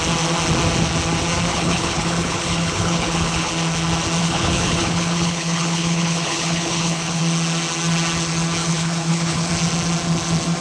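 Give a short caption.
Multirotor camera drone's motors and propellers running in flight: a steady buzz with a strong low hum and higher tones that waver slightly as the motor speeds shift.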